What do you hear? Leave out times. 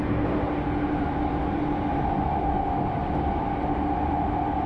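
Running noise heard inside a Ueno-Tokyo Line electric commuter train car. A steady rumble carries a constant low hum and a higher tone that wavers slightly.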